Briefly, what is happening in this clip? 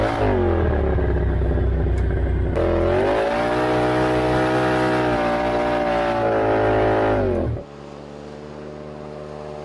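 Polaris RZR Pro XP's twin-cylinder engine through an MBRP stainless slip-on active exhaust.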